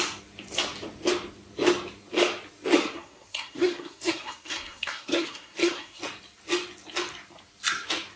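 A person chewing a mouthful of raw vegetables with the mouth close to the microphone: faint, regular chews, about two a second.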